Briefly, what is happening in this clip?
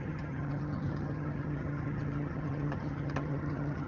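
Car cabin noise while driving along a gravel road: a steady engine hum and tyre rumble, with a few light clicks.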